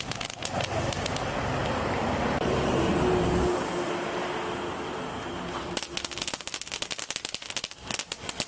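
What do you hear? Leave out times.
Starwell 'Top Gun' handheld gun-shaped firework spraying sparks.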